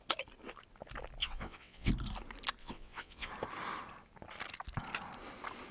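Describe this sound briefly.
Close-up eating sounds: chewing and crunching mouthfuls of rice and fried fish, with soft clicks of fingers mixing rice on the plate.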